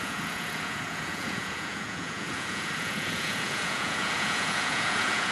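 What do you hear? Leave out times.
Oxbo Pixall seed corn harvester picking corn with a tractor running alongside.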